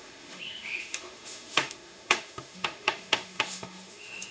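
Eating at a table: a quick run of sharp clicks and taps, about eight in two seconds, as skewered food and fingers knock against a plate.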